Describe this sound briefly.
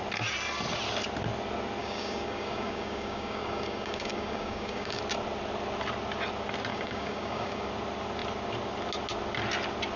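Plastic clicks and knocks from handling a vacuum cleaner's plastic body and cable, with short whirrs of a cordless screwdriver taking out the body screws.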